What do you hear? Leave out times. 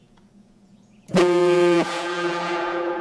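Gamewell Type C fire-station diaphone, a compressed-air horn.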